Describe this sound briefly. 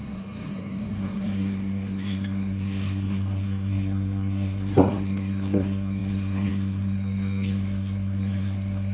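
Push-broom bristles sweeping straw and feed over a concrete barn floor against a steady low machine hum.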